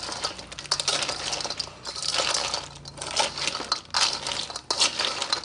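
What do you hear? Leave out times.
Raw freshwater Asian clams being tossed with a metal spoon in a stainless-steel bowl, the shells clattering against each other and against the bowl in dense rattling runs.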